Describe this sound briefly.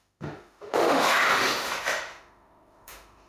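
Golf club striking an Onix plastic box fan on a concrete floor: a run of sharp cracks and clattering plastic.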